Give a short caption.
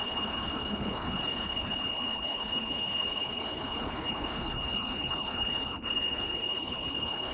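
Caterpillar D8H bulldozer's diesel engine running under load as the machine creeps slowly, with a steady high-pitched whine over the engine.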